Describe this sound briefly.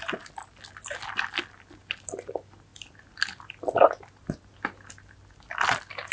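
Close-miked eating: a person biting and chewing food, with many sharp crackles and clicks from the mouth.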